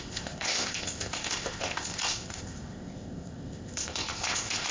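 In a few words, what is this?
card pack wrapper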